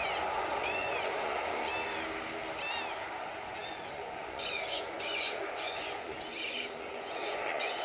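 An ATR 42-500's twin Pratt & Whitney PW127 turboprop engines running steadily at low power while taxiing, a steady hum with a tone near 1 kHz. Over it come high arching animal calls about once a second, turning into quicker buzzy calls about halfway through.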